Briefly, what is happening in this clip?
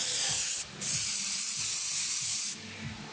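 Airbrush spraying thinned enamel paint onto a cast-iron engine base.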